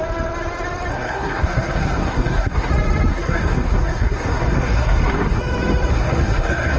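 48 V 1000 W mid-drive e-bike motor whining as the bike accelerates, its pitch rising slowly with speed. Wind buffets the microphone underneath.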